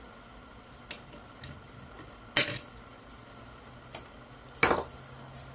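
Side cutters snipping the thin metal corner leads of a DualSense joystick's switch: two sharp metallic snips, about two and a half and five seconds in, with a few faint clicks between and otherwise near silence.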